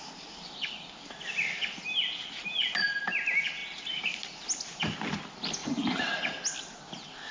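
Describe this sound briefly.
Songbirds chirping and singing in many short calls and quick rising notes.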